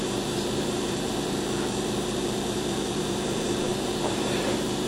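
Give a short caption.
A steady mechanical hum with no change in pitch.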